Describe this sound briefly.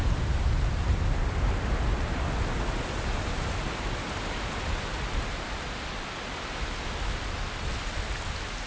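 Wind buffeting the microphone with a heavy, fluttering low rumble, over the steady hiss of surf from the incoming tide.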